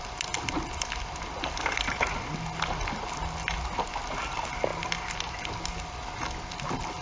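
Underwater reef ambience picked up through a camera housing: scattered sharp clicks and crackles, one louder click about half a second in, over a faint steady hum.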